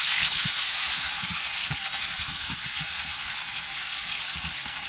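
Chicken pieces sizzling as they fry in hot oil on high heat, a steady hiss, with a few low taps as a silicone spatula turns them in the pan.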